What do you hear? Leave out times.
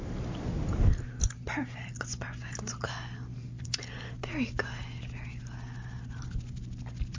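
Close-up chewing-gum mouth sounds, wet smacks and clicks.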